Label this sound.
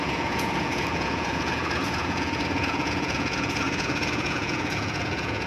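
diesel locomotive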